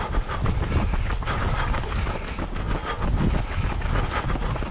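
Running footsteps of a crowd of runners on a tarmac path, a steady rhythmic patter, with wind rumbling on the microphone.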